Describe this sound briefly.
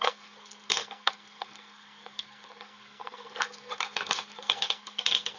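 Workbench handling noises: scattered clicks, taps and knocks of a stick, tools and wood on the bench.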